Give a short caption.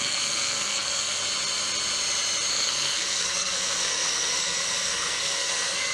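Porter-Cable drill boring an angled pocket hole through a Kreg pocket-hole jig into wood.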